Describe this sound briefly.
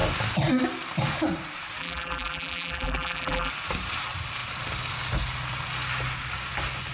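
Instant noodles stir-frying in a hot pan.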